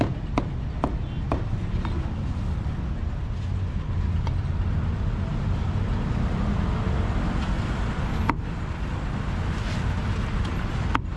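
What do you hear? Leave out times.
Steady roadside traffic rumble from passing motorbikes and cars, with sharp knocks now and then of a cleaver chopping roast pork on a wooden chopping block.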